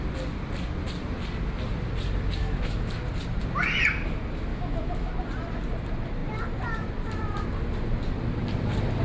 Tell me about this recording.
walking on the Road, Traffic Sound